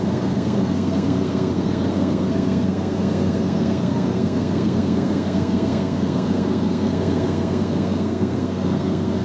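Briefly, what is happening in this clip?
Engine and propeller of a small single-engine high-wing aircraft droning steadily in flight, heard inside the cabin, with a low hum and a faint high whine over it.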